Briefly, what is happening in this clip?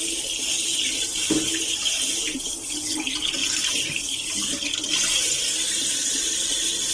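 Kitchen tap running into a stainless steel sink while raw chicken pieces are rinsed under it by hand, the stream splashing into a bowl.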